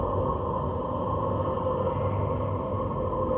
Litvínov, Czech Republic - Kopisty (the inside of the pipes)
Most Basin, North Bohemia
These sounds were recorded in the area of the former village of Kopisty. Kopisty was demolished (in the 70's) to make way for the expanding mines and petrochemical industries. There are many kilometers of pipes in the landscape. There is a black liquid tar flowing inside these pipes. Equipment: Fostex FR2, contact microphones.